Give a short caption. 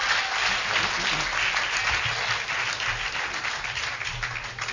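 Live concert audience applauding, the clapping slowly dying away.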